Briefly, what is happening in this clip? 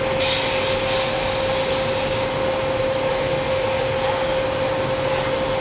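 ESAB CNC plasma cutting table running while cutting 1/4-inch mild steel.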